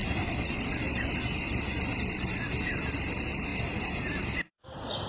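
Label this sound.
cricket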